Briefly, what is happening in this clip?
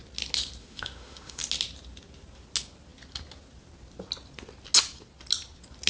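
Snow crab leg shells cracked and peeled apart by hand, with many short, irregular crackles and snaps, and eating sounds from the mouth in between.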